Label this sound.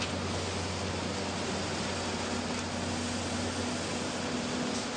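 water cannon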